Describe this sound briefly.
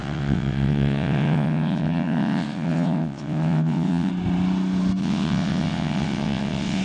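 Toyota Land Cruiser HDJ100's straight-six turbo diesel on an open exhaust, working hard under load up a sand dune. Its note holds steady.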